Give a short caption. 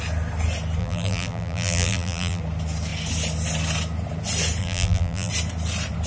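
Diesel engines of crawler pipelayers running steadily at a low, even pitch, with an irregular crackling hiss over them.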